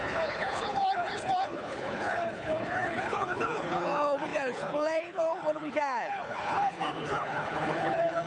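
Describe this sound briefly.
Many voices from the arena crowd and matside calling out over one another during a youth wrestling bout, loud and continuous.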